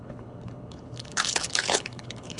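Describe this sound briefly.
Trading cards being handled and flicked through by hand.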